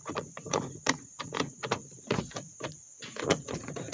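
Screwdriver driving a screw into the plastic door-handle recess of a car's door trim panel: irregular small clicks and scrapes as the screw is turned in.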